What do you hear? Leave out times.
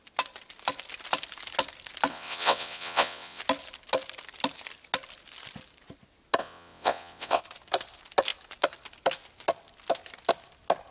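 Small 600 g Urnieta forest axe chopping into the edge of a split wooden board resting on a stump, to shape it into a chopping board.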